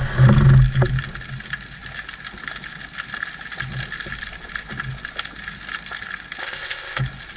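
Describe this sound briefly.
Underwater ambience heard through the camera housing on a speargun: a continuous fine crackling of tiny clicks over a steady hiss.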